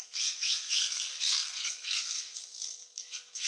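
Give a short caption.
Losi Micro DT RC truck's small brushed electric motor whining, rising and falling in pitch over and over as it is throttled up and eased off.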